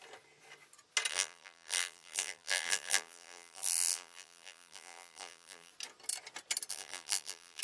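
Irregular metallic clicks and clatter of steel on steel as the support pins and table of a hydraulic shop press are handled and repositioned, coming in short bunches with a brief hiss a little past three and a half seconds in.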